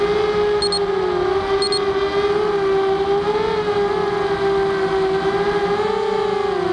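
Walkera Rodeo FPV quadcopter's motors and propellers whining in flight, a steady pitch that wavers slightly as the throttle shifts. A short high double beep sounds about once a second near the start.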